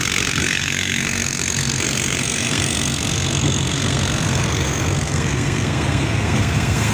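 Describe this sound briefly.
Steady engine drone and road noise of a moving vehicle, heard from inside it in traffic.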